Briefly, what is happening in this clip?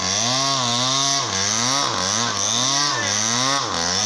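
Two-stroke chainsaw cutting into the base of a teak trunk, the engine at high revs with its pitch wavering rapidly up and down as the chain bites.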